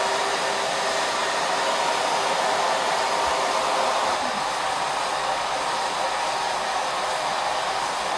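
Two handheld hair dryers blowing at once, a steady rush of air with a faint hum.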